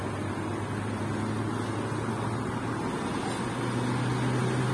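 Car engine and road noise heard from inside the moving vehicle's cabin: a steady low hum over tyre rumble, growing a little louder near the end.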